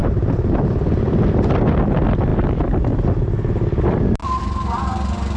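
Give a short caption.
Wind buffeting the microphone over a motor scooter running along a road.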